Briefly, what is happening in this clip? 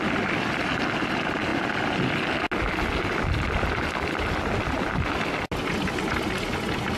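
Chicken wings frying in hot oil in a pot over a wood fire.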